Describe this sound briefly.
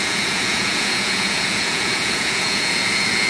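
Steady drone of running industrial machinery: a broad, even noise with a constant high whine, unchanging throughout.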